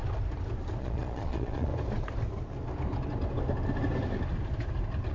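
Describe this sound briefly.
Wind buffeting the microphone as a steady low rumble, over a wash of sea and waves around a small fishing boat in 20-knot winds.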